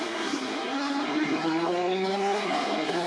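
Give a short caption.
Moto2 racing motorcycles with Triumph 765 cc three-cylinder engines running hard on the circuit. Several engine notes overlap.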